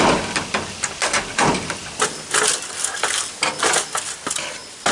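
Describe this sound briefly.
Sharp nail-gun shots and knocks on wooden door trim.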